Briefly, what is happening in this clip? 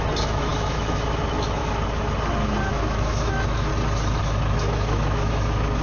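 A heavy vehicle engine running steadily, a low even rumble.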